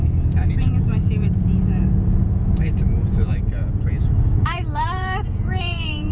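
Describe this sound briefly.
Steady low rumble of a car driving, heard from inside the cabin, with no change in pace.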